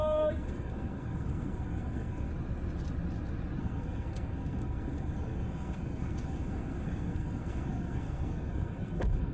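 Steady low rumble inside a parked car, then a single heavy thump near the end as a car door is shut.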